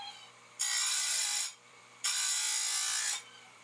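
Electric chain grinder's spinning wheel grinding a saw-chain cutter in two separate passes of about a second each, half a second apart, lowered slowly onto the tooth to keep it from overheating.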